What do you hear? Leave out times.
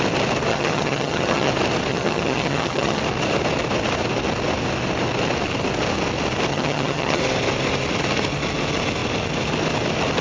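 Suzuki GSX-R 1000 K4's inline-four engine running at road speed under a dense, steady rush of wind noise.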